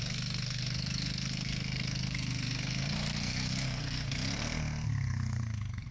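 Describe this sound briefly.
Honda Rancher 420 ATV's single-cylinder engine revving under load while the 26-inch Mudzilla tires churn through a mud hole. The engine note rises and falls repeatedly.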